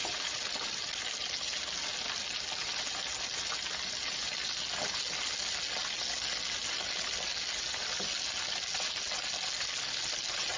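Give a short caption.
Fish frying in hot oil in a wok.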